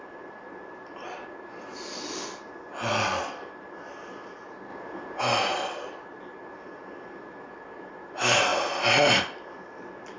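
A man breathing hard through his mouth around a lollipop stick, with about five heavy sighing breaths; the last two, close together near the end, are the loudest. He is suffering the burn of a 9-million-Scoville chili-extract lollipop.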